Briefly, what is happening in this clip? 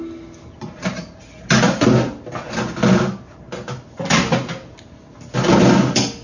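Kitchen handling sounds.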